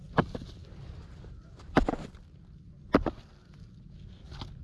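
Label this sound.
footsteps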